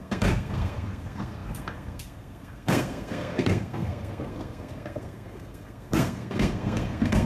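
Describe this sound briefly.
Aerial fireworks booming: about a dozen sharp bangs at irregular intervals, some in quick pairs, over a continuous low rumble.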